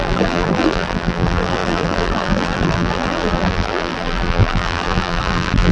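Wind buffeting the microphone in uneven low gusts, over a steady wash of small waves lapping onto a sandy beach.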